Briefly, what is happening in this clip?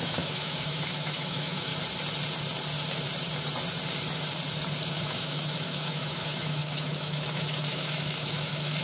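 Chicken thighs frying in oil in a non-stick pan: a steady sizzling hiss over a steady low hum.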